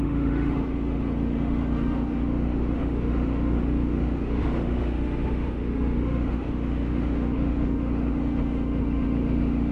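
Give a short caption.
Motorcycle engine running at a steady speed on the move, a constant drone that holds its pitch.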